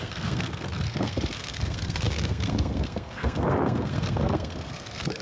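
Rushing air buffeting the microphone of the camera on a Slingshot ride capsule as it swings and flips: a loud, uneven rush that swells and dips in gusts.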